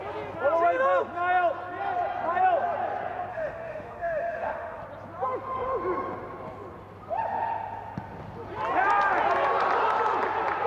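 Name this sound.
shouting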